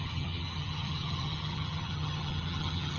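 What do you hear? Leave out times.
Kubota tractor's diesel engine running steadily under load while it tills a flooded, muddy field, growing gradually louder as it comes closer.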